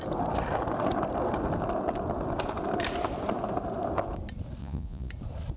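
Skateboard wheels rolling over pavement, a steady gritty rumble with scattered small clicks, which fades about four seconds in.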